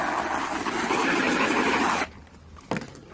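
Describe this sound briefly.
Water from a garden hose spray nozzle hitting an insulated fish bag.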